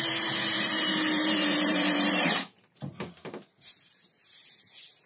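Cordless drill running steadily into a wooden batten for about two and a half seconds, its pitch dipping slightly just before it stops. A short, quieter hiss and handling sounds follow.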